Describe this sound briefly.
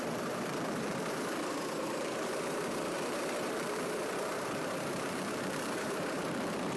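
Go-kart engine running hard around the track, heard from on board the kart, loud and continuous.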